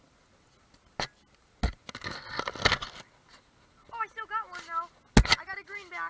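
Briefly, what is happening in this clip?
Indistinct voices.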